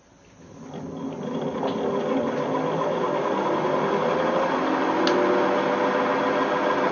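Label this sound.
milling machine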